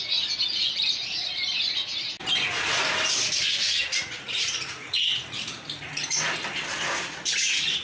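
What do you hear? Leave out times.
Lutino Fischer's lovebirds chirping.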